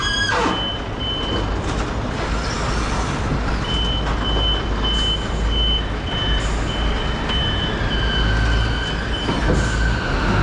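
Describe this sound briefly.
Caterpillar forklift running under load as it sets a load on a trailer bed.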